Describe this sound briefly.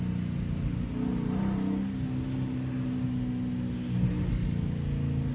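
Dodge Challenger R/T's 5.7-litre Hemi V8 heard from inside the cabin, pulling the car along at low road speed. Its note rises and falls in pitch as it works through the revs.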